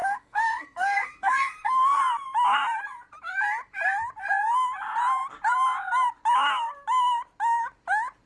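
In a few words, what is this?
puppy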